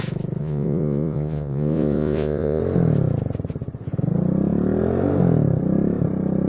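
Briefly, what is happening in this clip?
Motorcycle engine ticking over with even beats.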